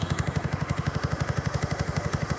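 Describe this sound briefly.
A wooden river boat's engine running steadily under way, with an even, rapid beat.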